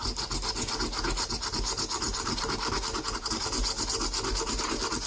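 A coin scraping the scratch-off coating of a €1 All Cash scratchcard, in quick, rapid back-and-forth strokes on a cardboard surface, rubbing the latex off the play area.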